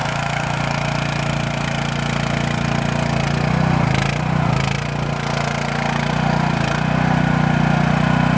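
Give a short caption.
Small engine of a Scorpion 900 articulated mini excavator running steadily as it drives a tipping dump bucket.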